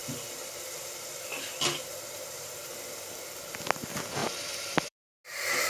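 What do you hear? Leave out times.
Chopped tomatoes and spiced green garlic chutney sizzling in hot oil in a pressure cooker, stirred with a steel ladle that scrapes and clinks against the pot now and then.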